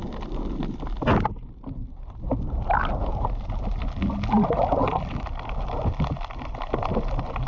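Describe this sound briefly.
Water sloshing and gurgling around a camera in the sea.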